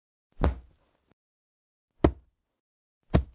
Falling on ground 1
By smashing and slamming a pillow on the couch, we created a foley sound that sounds like someone falling on the floor/ground or something heavy being dropped on the floor/ground.